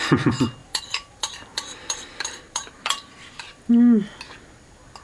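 Cutlery clinking against dishes while eating: a run of light, irregular taps and clinks, with a short voiced sound about three and a half seconds in.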